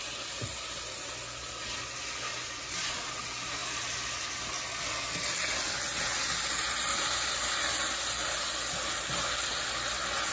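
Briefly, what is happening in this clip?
Onions and whole garlic cloves sizzling as they sauté in a pan.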